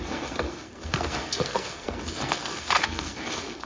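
Hands rummaging through a cardboard parcel of small packaged items: scattered light clicks and knocks as the items are picked up, with rustling of the packing in between.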